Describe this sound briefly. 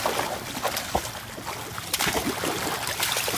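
A dog wading and splashing through a shallow river, water sloshing around its legs in uneven surges over the steady trickle of the flowing river.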